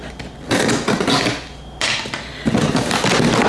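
Cardboard shipping box being opened and handled: scraping and rustling of cardboard and packaging in a few irregular noisy stretches, loudest in the second half.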